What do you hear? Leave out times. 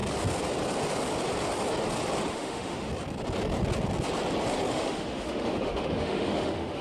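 Wind buffeting the microphone: a steady rushing noise.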